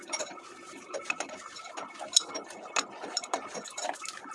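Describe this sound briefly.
An adjustable wrench unscrewing an old ESS chrome wall mixer from its wall fittings: repeated small metal clinks and knocks of the wrench against the fittings, with scraping as the nuts turn.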